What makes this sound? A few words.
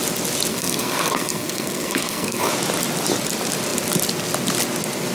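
ticks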